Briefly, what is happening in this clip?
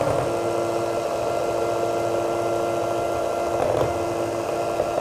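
A 9-speed electric hand mixer running steadily, its wire beaters stirring cocoa powder and milk into thick cake batter.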